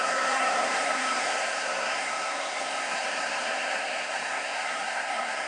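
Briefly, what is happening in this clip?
Electric hot-air drying tool running steadily while drying wet paper.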